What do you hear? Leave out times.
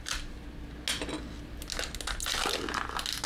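Plastic trading-card pack wrapper being torn open and crinkled as cards are worked out of it, with irregular sharp crackles and rustles.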